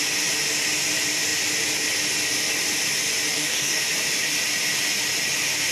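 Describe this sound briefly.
Trolley band sawmill running.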